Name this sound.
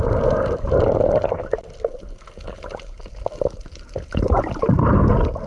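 water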